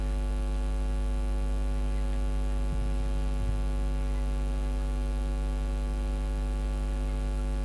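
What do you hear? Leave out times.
Steady electrical mains hum, a low buzz with a stack of overtones.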